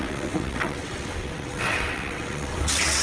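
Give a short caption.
Wooden glass crates being handled and secured inside a steel shipping container.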